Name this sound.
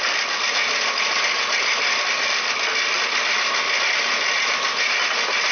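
lathe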